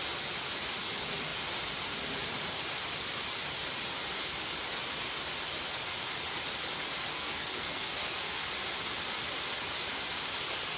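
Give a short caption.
Small waterfall pouring from a stone outlet over rocks into a pond: a steady, unbroken rushing splash of falling water.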